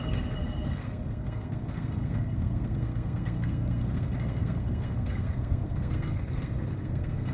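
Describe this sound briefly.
Interior of a Scania K94UB city bus on the move: its diesel engine and ZF automatic gearbox running under way with a steady low rumble, a faint wavering whine, and light rattles from the body.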